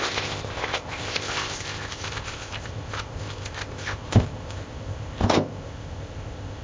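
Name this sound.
aluminium foil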